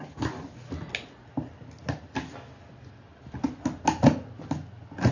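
Scissors and hands working at a cardboard shipping box to cut it open: irregular clicks, taps and scrapes, with a cluster of sharper clicks about three and a half seconds in.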